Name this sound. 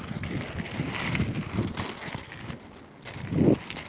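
roller skates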